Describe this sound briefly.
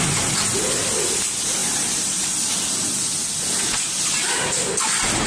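Steady machinery noise from a stamping press line running a transfer deep-drawing die.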